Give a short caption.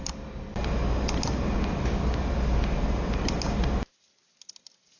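Computer keyboard typing and clicking, scattered and irregular, over a low steady background hum.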